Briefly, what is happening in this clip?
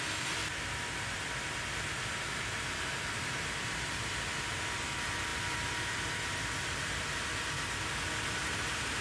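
Sawmill band saw running steadily as it cuts lengthwise through a huge cedar log, a loud, even, hissing machine noise.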